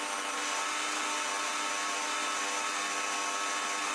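Countertop blender motor running steadily at full speed, puréeing a thick wet jerk seasoning paste of onion, spring onion, thyme, pepper and garlic. Its whine holds one pitch throughout.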